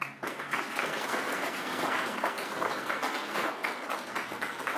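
Audience applauding; the clapping builds just after the start and keeps on steadily.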